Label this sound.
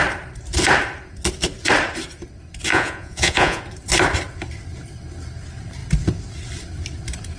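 knife chopping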